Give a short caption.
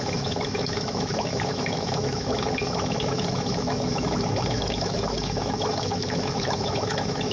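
Water in a goldfish fry tank bubbling and trickling steadily, with many small ticks throughout.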